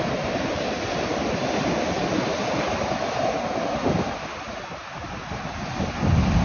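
Ocean surf breaking and washing up a sandy beach, with wind buffeting the microphone in gusts, strongest near the start and near the end.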